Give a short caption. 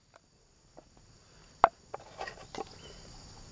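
Wooden pestle pounding lemongrass and galangal on a wooden cutting board to bruise them.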